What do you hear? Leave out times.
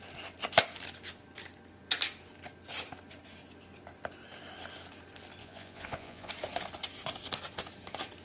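Plastic shrink-wrap being picked at, torn and peeled off a Blu-ray case, crinkling with scattered sharp crackles and snaps.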